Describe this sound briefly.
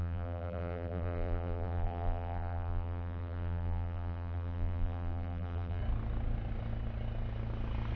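Airbus Helicopters EC135 P2 hovering low and air-taxiing close by: its twin turboshaft engines and its rotors, with a steady low rotor drone under turbine and Fenestron tail-rotor whine.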